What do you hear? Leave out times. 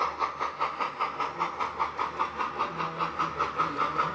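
O scale model steam locomotive sound.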